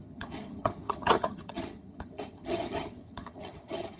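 Small hard plastic toy parts handled in the hands: light scattered clicks and rustling as a little plastic handle is worked into the holes of a yellow plastic ball half.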